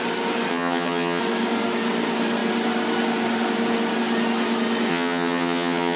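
Steady mechanical hum from a running household appliance: a few steady tones over an even hiss.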